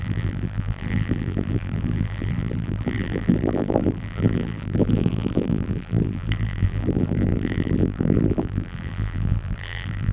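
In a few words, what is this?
wind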